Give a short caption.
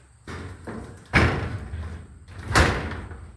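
The hinged doors of a metal storage shed being pulled shut.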